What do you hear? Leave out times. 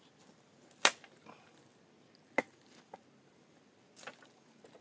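Hammer nailing wooden boards.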